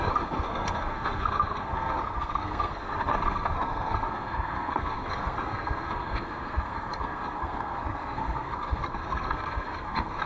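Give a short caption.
Electric scooter ridden over a dirt trail: a steady motor whine over the rumble of tyres on dirt, with scattered small rattles and clicks from the frame.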